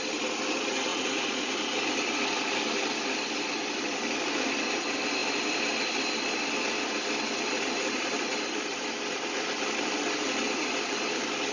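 Impex mixer grinder running steadily at full speed, its steel jar grinding cooked spinach, green chillies and cumin into a smooth paste.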